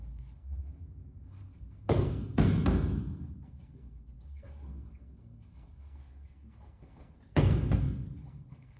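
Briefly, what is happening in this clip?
Open-hand palm strikes smacking a handheld focus pad in quick chain bursts of two or three hits.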